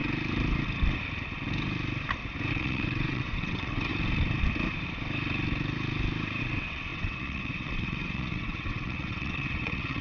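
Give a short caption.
SWM 300RS single-cylinder four-stroke enduro motorcycle running at trail speed, its engine note swelling and dropping with the throttle. Rattles and knocks come from the bike and camera mount over rough ground.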